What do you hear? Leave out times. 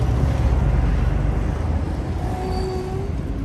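A road vehicle passing by on a wet street.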